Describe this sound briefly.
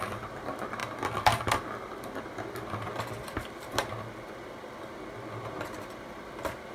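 A ball rattling and clicking around a clear plastic circular track toy as a kitten bats at it, in several bursts of quick clicks with quieter single taps between.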